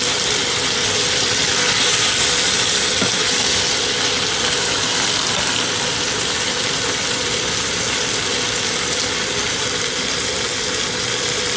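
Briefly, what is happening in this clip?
Chicken, potato and capsicum curry sizzling steadily in a pot on a stove burner.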